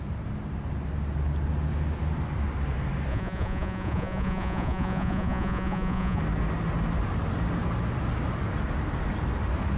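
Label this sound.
traffic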